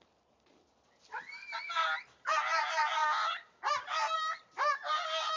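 A leash-reactive dog barking frantically at another dog: a rapid string of high-pitched barks starting about one and a half seconds in, some drawn out, a reaction called very reactive.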